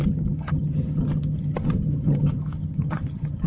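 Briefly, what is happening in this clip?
Footsteps crunching on loose rock and gravel, with the rattle and knock of mountain bikes being pushed uphill over stony ground: a continuous run of irregular clatter.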